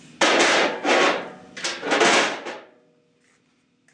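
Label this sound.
hiss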